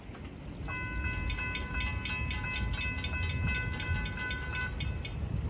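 Railroad crossing bell ringing rapidly, about four strikes a second, while the crossing lights flash and the gates rise. The bell stops about five seconds in. A low rumble runs underneath, and cars start across the crossing near the end.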